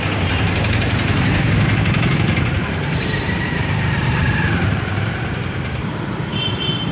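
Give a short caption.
Hot oil sizzling in a large iron kadai as lumps of cauliflower batter are dropped in to deep-fry, over a steady low rumble.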